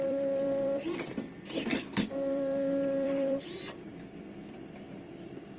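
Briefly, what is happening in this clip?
A coin clatters through a coin acceptor.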